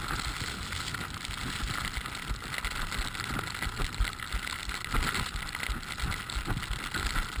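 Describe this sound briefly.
Skis running through deep powder snow, with wind rushing over a GoPro's microphone.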